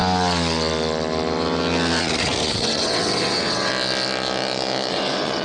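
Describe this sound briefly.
Motorcycle engines running hard down a race-circuit straight, their pitch climbing as they approach.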